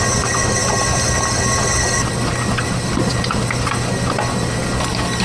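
Spiral dough mixer running as its hook kneads sourdough dough: a steady motor hum with irregular small clicks and ticks. A high hiss cuts out about two seconds in.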